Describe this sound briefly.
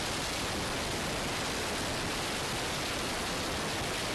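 Loud, steady wind rush on the microphone of a Suzuki GSX-R 750 SRAD sport bike ridden at high speed and high revs, with no clear engine note through it.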